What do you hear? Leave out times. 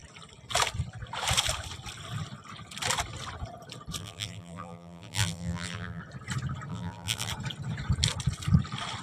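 Water splashing and trickling around a small fishing boat, with irregular knocks and clatters.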